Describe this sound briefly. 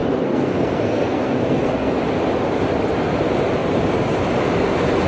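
Loaded autorack freight cars rolling past, their steel wheels running on the rails with a loud, steady rolling noise.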